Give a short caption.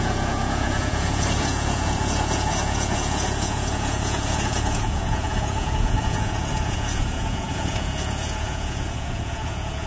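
New Holland tractor's diesel engine running steadily under load, driving a rotavator that churns through soil and sugarcane stubble.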